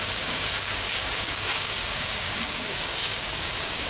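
Vegetables sizzling in a cast-iron pan over glowing charcoal: a steady frying hiss with a few faint crackles.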